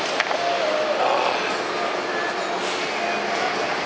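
Steady street background noise with faint voices mixed in, and a single light click about half a second in.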